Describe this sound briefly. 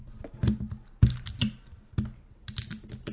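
Plastic centre caps being pressed back onto a YuXin Little Magic 3x3 speed cube after tensioning.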